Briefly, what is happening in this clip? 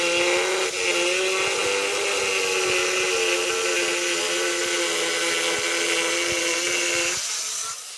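Handheld electric power tool spinning up.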